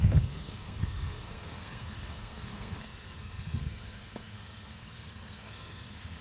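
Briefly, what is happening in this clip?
Hubsan H502e mini quadcopter's propellers running with a high whine that wavers slightly in pitch as it hovers.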